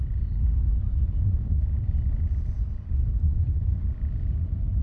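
Formula Offroad buggy's engine running under load as its paddle tyres dig up a loose gravel slope, heard as a steady heavy low rumble.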